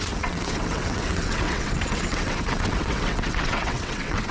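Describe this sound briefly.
A 2022 Specialized Stumpjumper Evo Pro mountain bike riding over a rough trail: a steady rushing noise with frequent sharp clicks and knocks as it rattles over bumps.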